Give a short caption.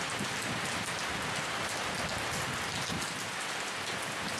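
Steady rain falling.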